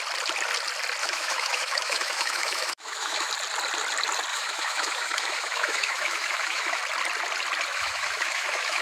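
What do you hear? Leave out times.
Shallow stream running and trickling over rocks, a steady rush of water.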